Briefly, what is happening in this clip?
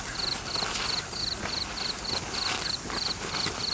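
A neon sparkler burning with a steady fizzing crackle of tiny spark pops. Underneath runs a high, evenly repeated chirping from an insect.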